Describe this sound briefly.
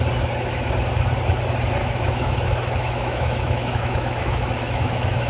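Hot air rework station blowing steadily onto a freshly placed iPhone 6 Plus touch IC (Meson) to reflow its solder: an even hiss of air over a steady low hum.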